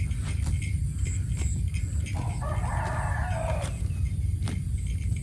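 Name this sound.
rooster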